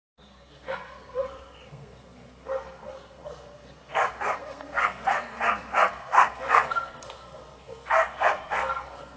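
Dog barking in fast runs of about three barks a second, starting about three and a half seconds in, with a short pause near the end. It is barking at a decoy hidden in a tarp-covered blind, as in a Mondioring search-and-bark exercise.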